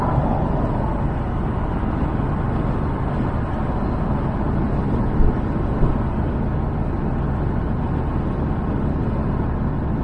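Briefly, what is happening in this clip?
Steady road and engine noise of a car cruising on the freeway, broken by several short low thumps.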